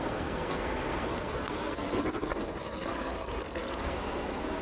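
A small animal's high, rapid chirping trill, about ten chirps a second, starts a little under two seconds in and lasts about two seconds. It sits over a steady low rumble.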